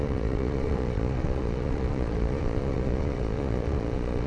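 BMW G 310 GS single-cylinder motorcycle engine running at a steady pace while riding, a held engine note over a dense low rush.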